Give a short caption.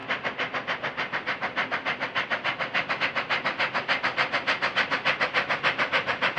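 Steam train.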